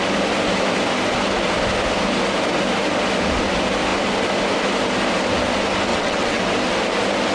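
Steady, even hiss of background noise with a faint low hum under it, and no distinct events.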